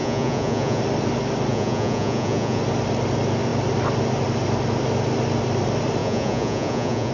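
Steady low hum with an even hiss, unchanging throughout: background room tone of a machine-like drone such as a ventilation fan.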